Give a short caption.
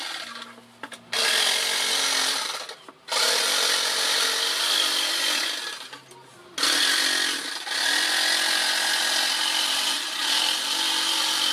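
Electric jigsaw cutting a circular hole in a plywood panel with a steady buzzing rasp.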